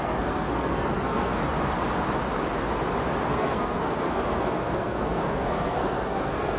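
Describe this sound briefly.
Steady, even rushing noise that neither swells nor fades: the masking sound of a subliminal audio track.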